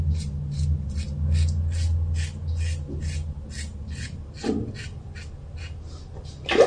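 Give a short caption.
Safety razor scraping through lathered stubble on the first pass of a wet shave.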